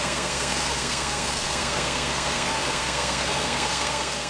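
Fire engine running steadily at the fire ground, under a steady hiss, fading out near the end.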